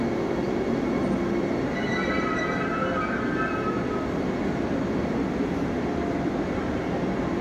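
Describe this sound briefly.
Vande Bharat Express electric multiple unit rolling slowly along the platform as it pulls in.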